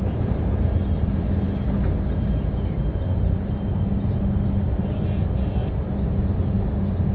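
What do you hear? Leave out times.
A steady low engine hum with a constant rumble underneath, unchanging throughout, with a few faint ticks.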